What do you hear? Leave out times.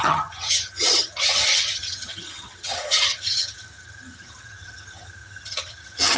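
Kitchen pots and utensils clinking and knocking on a counter: a series of short knocks and clatters.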